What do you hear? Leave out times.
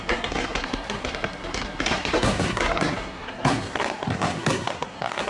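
Aerial fireworks display: shells bursting one after another with sharp bangs and low booms, mixed with crackling.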